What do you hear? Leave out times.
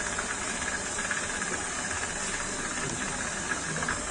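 Steady machine-like hum in the background.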